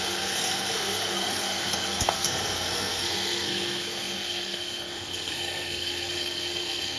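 Large vertical band saw of a log sawmill running with a steady whine and hum. A few sharp knocks come about two seconds in.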